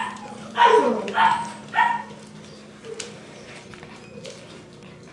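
Standard poodle puppy giving four short, high-pitched yips in quick succession.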